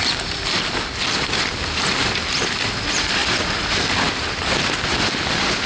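Tent fabric rustling and crinkling as a tent pole is pushed through the pole sleeve of a Hilleberg Una tent, a dense run of irregular crackles.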